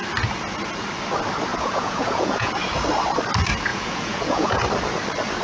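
A few faint, scattered clicks of a computer mouse and keyboard, the loudest a quick double click about three and a half seconds in.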